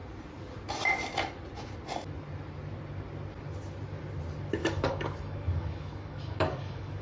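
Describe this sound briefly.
Kitchen items being set down and arranged by hand on a wooden tray: wooden spatulas dropped into a ceramic holder and glass jars with lids and small spoons placed down, giving scattered knocks and light clinks, about a dozen, spread irregularly.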